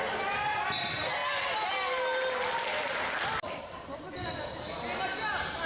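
Several voices shouting and calling out across an echoing gymnasium during a wrestling bout. A little past halfway the sound cuts off abruptly and comes back quieter, with voices still calling.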